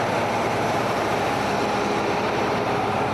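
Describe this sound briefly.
Diesel engines of two farm tractors and a lorry running hard under load as the tractors tow the lorry and its trailer through deep mud.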